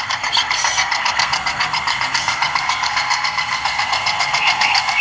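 Small electric gear motor of a homemade toy tractor and tipper trolley running with a steady whir and a fast, even ticking of about ten a second, as the tipper bed lowers.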